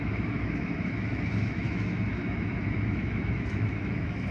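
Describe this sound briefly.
Automatic tunnel car wash running: a steady rumble and rush of water and swinging cloth wash strips over a car.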